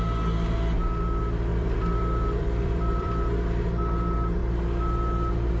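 New Holland 328 skid steer's backup alarm beeping about once a second as the machine reverses, over the steady running of its engine.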